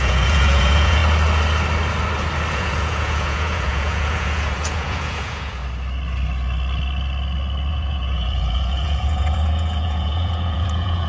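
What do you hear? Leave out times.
Fendt 920 Vario TMS tractor's MAN diesel engine pulling hard under load, towing a Horsch Joker disc harrow through stubble.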